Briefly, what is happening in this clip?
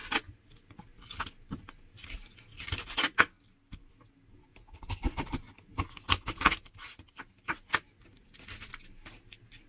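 Chef's knife cutting up a raw whole chicken on a wooden cutting board.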